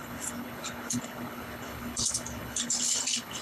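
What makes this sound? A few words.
packet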